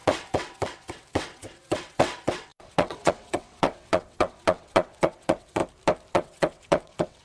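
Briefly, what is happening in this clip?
Steel cleaver chopping garlic cloves on a thick round wooden chopping block.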